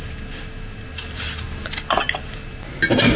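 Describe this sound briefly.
A kitchen knife slicing a tomato over a ceramic plate: soft cuts and scattered light clicks of the blade against the plate. A few louder knocks stand out.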